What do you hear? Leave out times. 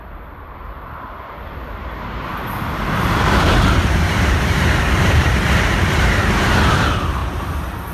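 Amtrak Acela Express high-speed trainset passing through at speed.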